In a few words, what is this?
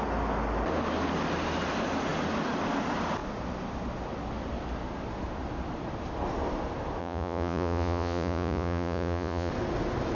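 traffic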